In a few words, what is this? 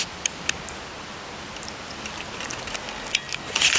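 spoon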